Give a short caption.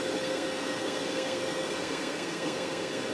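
AH-64 Apache's auxiliary power unit running on the ground: a steady turbine whine with several high, even tones over a constant rushing hiss.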